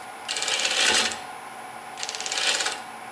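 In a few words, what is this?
wood lathe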